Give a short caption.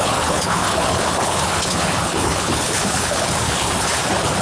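Wind buffeting the microphone over choppy water slapping the hull of a small boat: a steady rushing noise with an irregular low rumble.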